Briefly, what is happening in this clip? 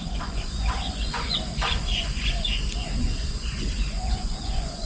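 Garden birds calling: many short chirps and trills from several birds.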